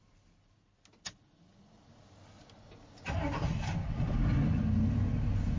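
The 1987 GMC 1500 truck's engine, switched off and warm, is restarted: a sharp click about a second in, then the engine catches a couple of seconds later and runs steadily and loudly. It starts readily warm, the condition under which it used to misfire, stall and be hard to start before the ignition repair.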